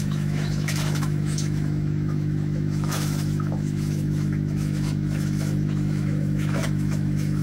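A steady low hum, with a few faint clicks and taps scattered through it.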